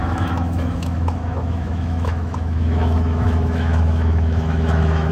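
A steady low engine-like motor hum that grows a little louder about halfway through, with a few light clicks from puppies eating at feeders hung on a wire kennel panel.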